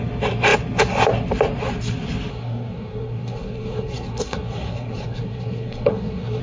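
Chef's knife cutting carrot sticks on a plastic cutting board: a quick run of about five chops about half a second in, then a few lighter scattered taps and one sharp chop near the end.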